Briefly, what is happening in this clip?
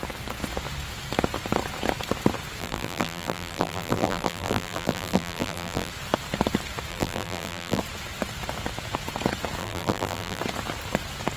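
Heavy rain falling steadily on stone and leaves, with many individual drops landing close by as sharp ticks.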